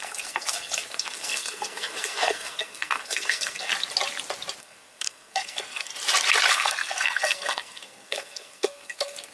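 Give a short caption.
Water sloshing and pouring in short spells, with scattered small clicks and knocks of handling in between.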